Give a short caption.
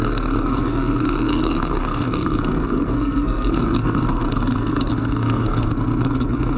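Racing kart engine running steadily at speed, heard close up from a camera mounted on the kart, over a constant rush of wind and water spray from the wet track.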